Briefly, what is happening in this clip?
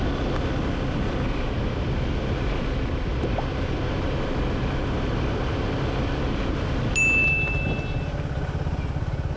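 Motorcycle engine running steadily under way, with road and wind noise, from the rider's seat.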